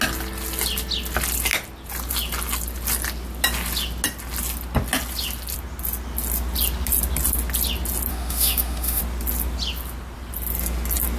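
A utensil stirring and mashing wet spring roll filling of ground meat, chopped vegetables and glass noodles in a glass mixing bowl, with several sharp clicks against the glass, the loudest about one and a half seconds in. Birds chirp in the background throughout.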